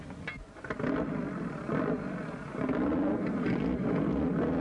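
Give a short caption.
Motorcycle engines starting and running as the riders pull away, the engine sound loud and steady with a wavering pitch.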